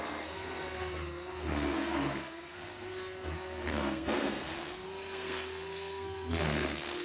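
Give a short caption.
Electric Goblin 500 RC helicopter in 3D flight.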